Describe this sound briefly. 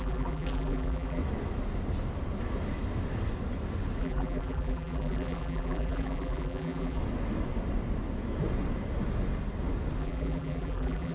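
Class 717 Siemens Desiro City electric train running between stations, heard from inside the carriage: a steady, loud rumble of wheels on rail.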